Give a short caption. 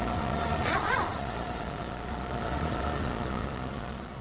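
Pneumatic impact wrench running steadily with a whine and air hiss, spinning on the bolts of a motor grader's tandem drive housing.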